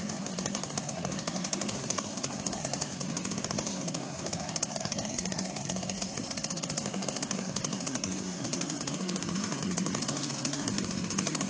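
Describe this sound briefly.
Newly assembled two-stroke chainsaws on a test run.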